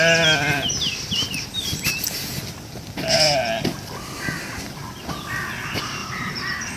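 Sheep in a flock bleating: one long, quavering bleat right at the start and a shorter one about three seconds in.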